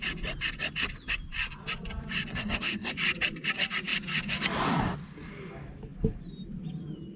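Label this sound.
hand rubbing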